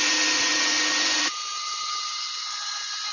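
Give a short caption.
Corded jigsaw cutting through a thin beadboard panel.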